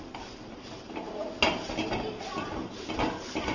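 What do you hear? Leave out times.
Cooked wheat rotis being stacked and pressed down by hand on a pan.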